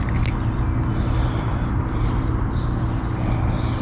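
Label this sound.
splash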